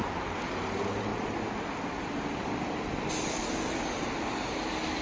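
Street traffic: cars driving past, a steady wash of engine and tyre noise with a faint engine hum.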